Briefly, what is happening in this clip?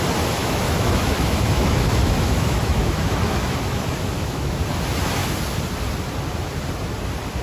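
Ocean surf: waves breaking and washing up the shore in a continuous rush that grows louder and softer in long swells, with several hissing crashes as waves break.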